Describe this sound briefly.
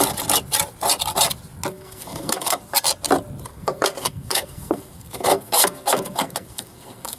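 Flat metal scraper blade scraping caked grass and dirt off the underside of a Cub Cadet mower deck, in runs of quick strokes with brief pauses.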